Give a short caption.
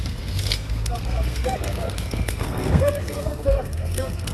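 Dry grass and reeds burning, with scattered sharp crackles over a steady low rumble.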